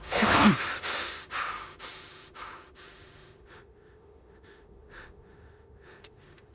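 A man wakes with a sharp, loud gasp, then pants in quick, ragged breaths that fade over about three seconds. A few faint ticks follow.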